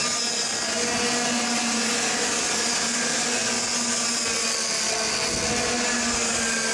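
Several cadet-class two-stroke kart engines racing at high revs at once, a steady high buzz of overlapping engine notes.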